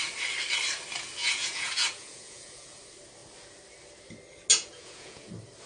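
Metal spoon stirring ground coffee boiling in a stainless-steel saucepan, scraping the pan in quick strokes for about two seconds and then stopping. A single sharp click about four and a half seconds in.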